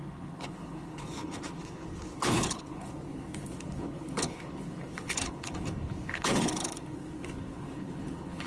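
A Dodge Ram pickup's heavy hood slammed shut twice, about four seconds apart, with a few light knocks between. The hood is being forced down onto a latch that is reluctant to catch, and the second slam latches it.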